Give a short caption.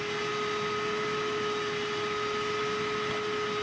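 Mini hang-up shop vac running steadily, its motor giving a constant whine over a rushing hiss of air as it sucks sawdust off the floor through its hose and a bucket cyclone separator.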